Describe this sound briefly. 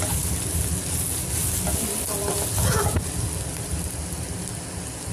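Wooden spatula stirring and scraping grated carrot and onion frying in oil in a non-stick pan, over a steady sizzle.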